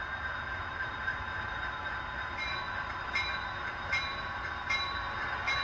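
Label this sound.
model locomotive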